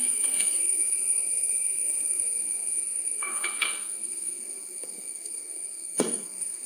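Small clinks of a drinking glass against a steel mixer-grinder jar as oil is poured in. About five and a half seconds in comes one sharp clack as the jar's lid is fitted, then a lighter knock.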